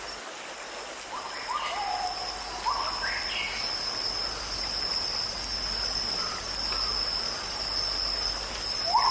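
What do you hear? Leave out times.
A forest bird calling.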